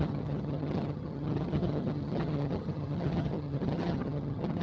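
Wind buffeting the microphone from a moving car, a loud, gusty rumble over the road noise of the car driving along.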